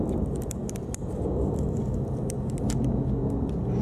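A steady low mechanical hum, with scattered light clicks and small metallic taps over it.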